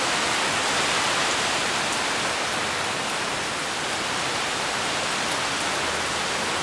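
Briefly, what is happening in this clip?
Heavy rain falling steadily on palm fronds and garden foliage, an even, unbroken hiss.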